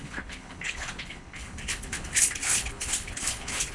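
Hand-pump trigger spray bottle squirting water onto window glass in a quick series of short hissing sprays, most of them in the second half. The glass is being wetted so the privacy film sticks without bubbles.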